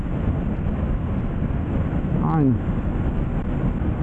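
Steady wind rush on a motorcycle helmet intercom microphone while riding, heard through the intercom's narrow, muffled audio. One short spoken word about two and a half seconds in.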